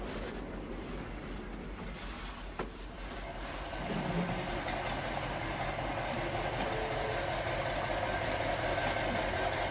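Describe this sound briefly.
Model freight train of hopper wagons rolling along the layout's track: a steady rumble and clatter of small wheels on rails.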